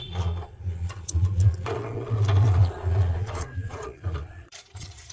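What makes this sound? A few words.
water splashing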